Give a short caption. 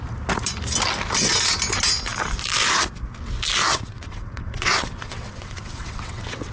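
A soft-armour ballistic vest being handled and lifted off its clay backing: fabric rustling and scraping.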